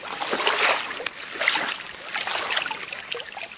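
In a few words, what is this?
water splashing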